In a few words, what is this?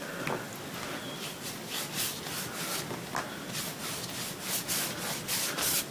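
paintbrush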